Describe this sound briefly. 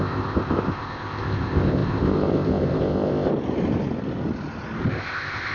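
Engine of a full-size Dodge pickup truck running as it drives slowly across the grass, a steady low engine sound.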